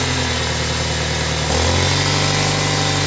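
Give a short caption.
A single sharp knock.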